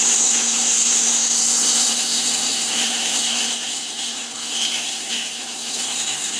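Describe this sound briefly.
Steel shaft end of a 3D-printer extruder drive gear held against the spinning stone of an electric wet grinder: a steady high grinding hiss over the motor's low hum. The shaft is being ground down about 1 mm so it no longer protrudes past its bearing.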